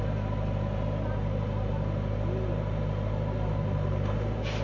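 Diesel engines of a JCB 3DX backhoe loader and a Mahindra tractor running steadily at low revs. About four and a half seconds in, a brief rushing clatter as a bucketload of soil drops from the backhoe into the tractor's trolley.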